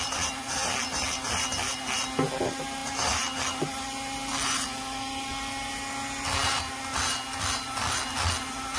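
Handheld rotary tool running at a steady high speed with a small burr, grinding and dressing the aluminium intake port of an Echo CS-670 chainsaw cylinder. There is a constant motor whine, with repeated scratchy grinding bursts each time the burr cuts into the port wall.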